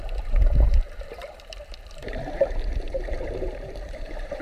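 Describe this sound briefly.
Sea water splashing and sloshing around a snorkeler's action camera.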